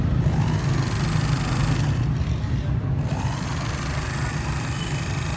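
Industrial overlock (serger) sewing machine running steadily, stitching and trimming along the edge of a strip of fabric.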